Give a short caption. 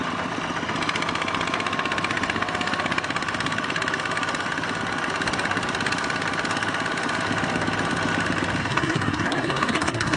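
Single-cylinder diesel engine of a two-wheel walking tractor running steadily under load, its drive wheels churning in deep mud as it tows a heavily loaded trailer.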